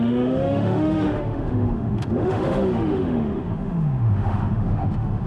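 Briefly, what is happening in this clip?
Audi R8's V8 engine through an Armytrix valved exhaust, revving under acceleration, heard from inside the cabin.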